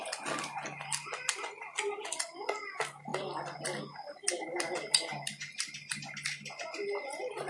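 Close-up eating sounds: forks clicking and scraping against plates, with chewing and mouth noises from eating noodles, in quick irregular clicks.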